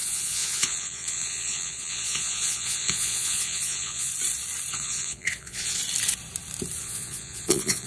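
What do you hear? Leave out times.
Sliced onions and egg sizzling in a hot nonstick frying pan, a steady hiss, while wooden chopsticks stir the egg. A few sharp taps are heard now and then.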